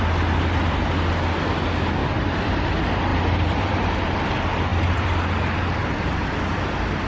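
Steady outdoor background noise: an even low rumble with hiss over it, with no distinct events.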